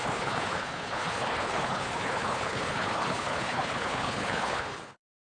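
Steady rush of water pouring over a small stepped weir in a river channel, cutting off abruptly near the end.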